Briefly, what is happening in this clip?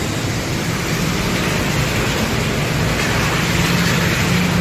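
Steady road-traffic noise of a busy street: vehicle engines running and passing.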